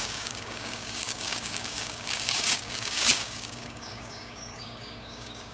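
Brown paper bag holding potatoes rustling and crinkling as it is handled and hung on a hanging scale's hook, for about the first three and a half seconds, then settling quiet.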